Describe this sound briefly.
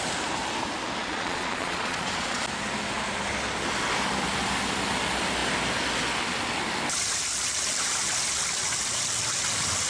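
Cars driving on a rain-flooded street, tyres hissing and splashing through standing water.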